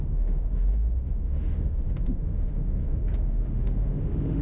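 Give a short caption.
Engine and drivetrain of an off-road four-wheel-drive vehicle crawling over a rough dirt trail, a steady low rumble heard from inside the cab.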